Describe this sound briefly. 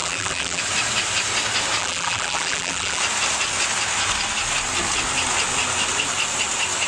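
American Flyer S gauge steam locomotive running on its track, with a steady, rapid rhythmic chuffing hiss over the whir of its motor and wheels.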